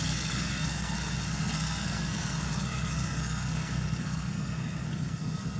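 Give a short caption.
Diesel engines of Komatsu and Cat mini excavators running steadily as they dig, a low continuous engine hum.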